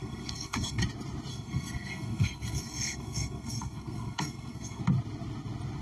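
A low, steady background rumble with a few sharp clicks. The loudest click comes about four and a half seconds in.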